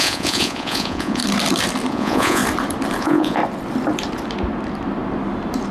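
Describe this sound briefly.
Plastic jewellery packets crinkling and rustling as they are torn open and handled, with small clicks as gold rings are shaken out onto velvet.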